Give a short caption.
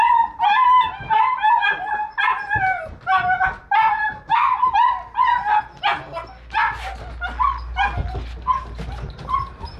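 Neapolitan Mastiff puppies, about six weeks old, giving rapid, high-pitched yips and barks one after another.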